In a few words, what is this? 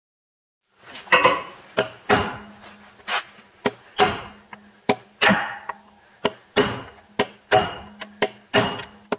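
hammer and punch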